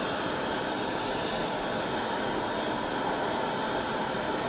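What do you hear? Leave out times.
A heating tool runs with a steady rushing hiss, heating a stuck rear oil-galley plug in a small-block Chevy 305 block to expand the metal around it so the plug will come out.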